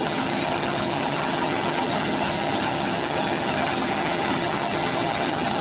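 Rice combine harvester running steadily while cutting and threshing a rice crop: a continuous, even engine and machinery din with no change in pace.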